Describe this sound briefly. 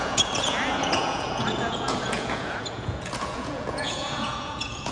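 Badminton rackets striking a shuttlecock during doubles rallies, sharp cracks at irregular intervals with shoe squeaks on the court floor, over a background of people's voices in a large echoing hall.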